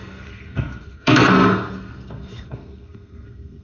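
Adjustable spanner knocking against a chrome bath tap while tightening a ceramic tap cartridge: a faint tap, then one loud clunk with a short ring.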